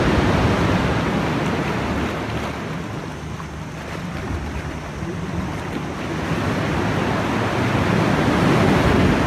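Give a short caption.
Sea waves washing and surging against the rock inside a sea cave.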